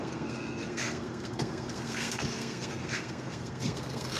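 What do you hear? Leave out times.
Diesel engine of a concrete mixer running steadily with a low hum.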